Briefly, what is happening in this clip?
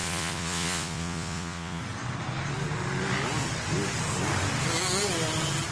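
Many dirt bike engines running at once, revving up and down over and over on top of a steady low engine drone, as riders try to ride and push up a rocky hill climb.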